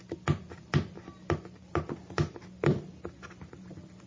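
Fingers and fingernails clicking and tapping against a cardboard retail box as it is pried open: a run of sharp clicks about two a second, fading to fainter ticks after about three seconds.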